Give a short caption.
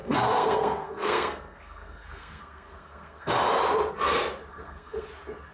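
A man breathing hard during barbell back squats with 100 kg.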